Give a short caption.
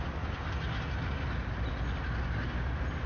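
Norfolk Southern diesel locomotives running light at low speed, a steady low engine rumble as the power moves back to couple onto its train on the siding.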